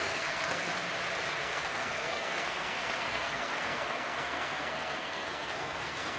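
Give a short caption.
O scale model trains running on the layout: a steady rolling rattle of metal wheels on track, with a faint steady whine underneath.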